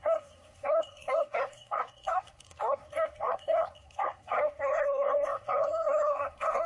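Beagles baying on a rabbit's trail: a steady string of short chop barks, with a few longer drawn-out bawls around the middle and again near the end.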